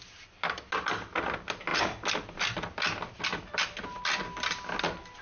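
Ratchet socket wrench clicking steadily, about four clicks a second, as it turns a bolt on a twin tub washing machine's spin motor mount. The clicking starts about half a second in.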